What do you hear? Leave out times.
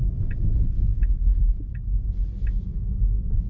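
Road and tyre rumble inside a Tesla electric car's cabin while driving.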